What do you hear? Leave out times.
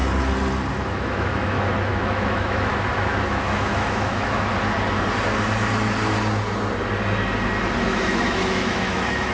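A motor vehicle's engine and road noise, heard as if riding in it: a steady loud rush with a low engine note that shifts in pitch a few times. It cuts in abruptly.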